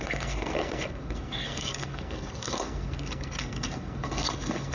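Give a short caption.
Packaging being handled during an unboxing: a cardboard box opened and a clear plastic bag crinkled, with scattered rustles, clicks and sharp snaps.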